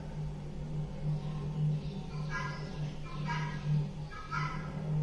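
A steady low hum, with a few faint, short pitched sounds in the background about two and a half, three and a half and four and a half seconds in.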